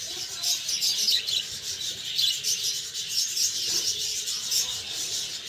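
Budgerigar chirping rapidly and continuously while held in the hand, over rubbing noise from fingers handling the bird. It cuts off suddenly near the end.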